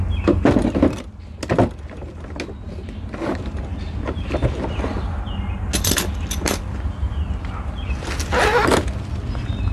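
Knocks and rustling as a coil of rope and gear are laid into a hard-shell suitcase with wooden dividers, a handful of sharp clunks among them, over a steady low rumble.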